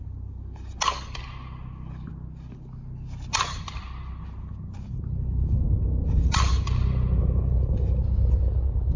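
Softball bat hitting pitched balls three times, each contact a sharp ping with a short ring, a few seconds apart. A low rumble grows louder in the second half.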